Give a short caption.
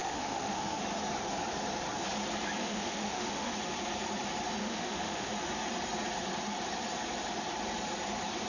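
LMS Stanier 8F 2-8-0 steam locomotive rolling slowly into the platform.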